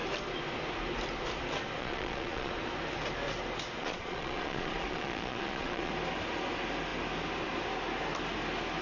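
A steady mechanical drone with a low hum runs throughout. Over it come scattered short clicks and rustles, mostly in the first half, from a plastic trash bag being handled and old carpet being cut and rolled up.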